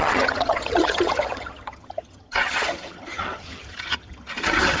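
Canoe paddling: water splashing and trickling off a wooden paddle blade, in three stretches broken by two short pauses, the first about two seconds in and the second just after four seconds.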